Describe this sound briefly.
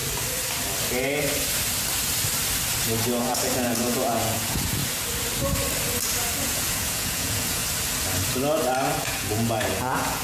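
Chopped vegetables sizzling in a stainless steel wok over a portable gas burner, a steady frying hiss as they are stirred with a utensil.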